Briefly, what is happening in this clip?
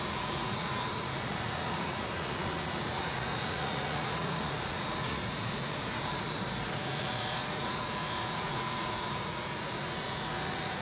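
Corded electric pet clippers running steadily, buzzing as they shave a dog's fur.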